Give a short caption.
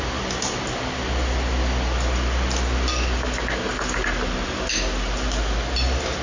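A plastic serving spoon scooping cooked noodles around a metal pot, with a few light knocks and clinks against the pot, over a steady low hum.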